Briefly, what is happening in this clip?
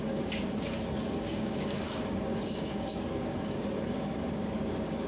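Scattered light clinks and clatters of dishes and bamboo skewers as marinated meat is threaded onto skewers by hand.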